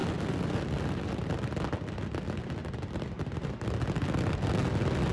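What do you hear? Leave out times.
Massive fireworks barrage (Kerala vedikettu).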